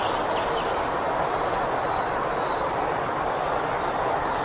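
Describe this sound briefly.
Outdoor ambience: birds chirping and trilling at intervals over a steady background hiss.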